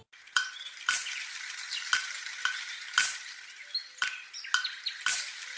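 Sharp clicks at a steady rhythm, about two a second, over a faint crackling hiss.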